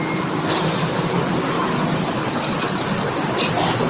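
Boat-ramp ambience: a steady low engine hum with birds chirping briefly near the start and again near the end.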